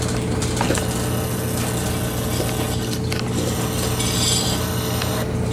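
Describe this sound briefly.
Raccoon eating dry cat food from a pet bowl: many small clicks and crunches of kibble being picked up, chewed and knocked against the bowl. A steady low hum runs underneath.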